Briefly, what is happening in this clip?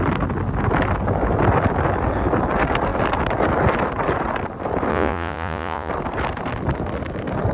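Wind rushing over the microphone, with road noise, from a car being driven.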